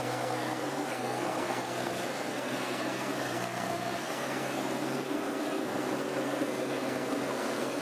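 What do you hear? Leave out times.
Harvester engine running steadily.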